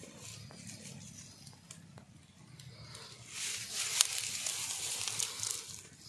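Dry grass rustling and crackling as hands part and push through it, loudest about halfway through, with one sharp snap; a low steady rumble underneath.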